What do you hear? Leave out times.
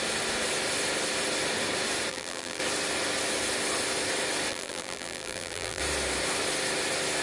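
Pressure washer running steadily.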